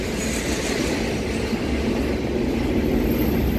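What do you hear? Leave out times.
Double-stack container train's well cars rolling past at speed: a steady heavy rumble of steel wheels on rail. Thin, high-pitched wheel squeals come and go several times, with a few clicks from the wheels over the rail.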